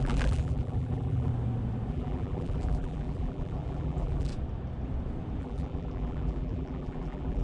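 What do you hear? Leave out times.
Renault T 460 truck's diesel engine running on the road, a steady low drone whose pitch steps a few times as the truck changes speed.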